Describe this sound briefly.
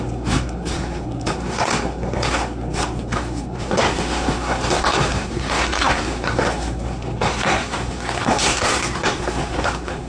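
Bubble wrap crinkling and foam packing peanuts rustling as wrapped parts are lifted out of a cardboard box.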